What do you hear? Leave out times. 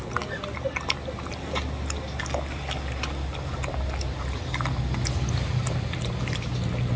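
A puppy eating from a stainless steel bowl, with irregular small clicks and crunches of chewing and of food against the metal.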